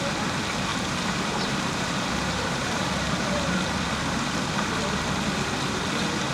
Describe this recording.
a quiet square in rouen on a sunday aftternoon - passersby and doves, but all businesses closed